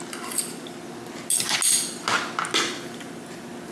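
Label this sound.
cutlery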